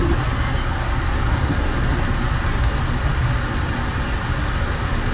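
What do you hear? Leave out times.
Steady low rumble of a moving passenger train coach heard from inside the car.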